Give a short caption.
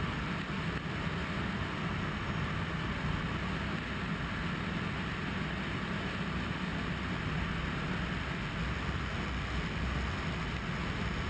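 Cessna 208B Caravan's single PT6A turboprop engine and propeller running steadily in flight, a constant loud drone.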